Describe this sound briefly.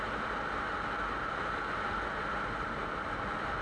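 Motorcycle cruising at steady highway speed: the engine runs evenly under wind and tyre noise, with a constant whine and no change in revs.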